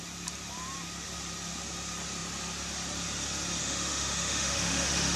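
A motor vehicle's engine running steadily, growing gradually louder.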